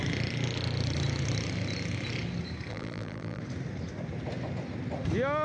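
A motorcycle engine running steadily beneath street noise. A man's voice starts near the end.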